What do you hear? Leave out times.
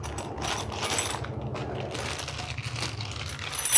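Clear plastic packet crinkling as metal hand tools inside it are handled.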